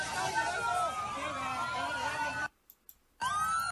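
Police sirens wailing, two at once with slowly rising and falling pitch, over crowd shouting and voices. The sound cuts off abruptly about two and a half seconds in, and a single short rising siren whoop follows near the end.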